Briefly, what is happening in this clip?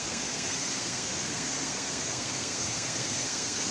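Steady rushing of a mountain stream cascading down a rocky gully in a series of small waterfalls.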